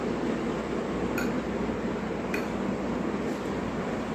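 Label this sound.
spoon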